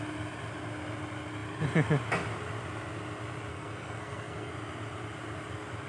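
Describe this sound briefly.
Komatsu PC120-5 excavator's diesel engine running steadily while it works, with a faint steady tone over the hum.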